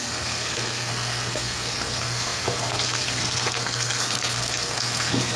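Sliced onions sizzling steadily as they fry golden brown in hot oil in a nonstick pan, with scattered small pops and crackles. A low hum underneath cuts off near the end.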